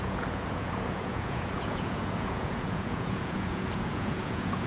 林口社區運動公園 - 疫情下的公園
三級疫情警戒下的公園沒有人群出沒，只有自然環境的聲音。
臺灣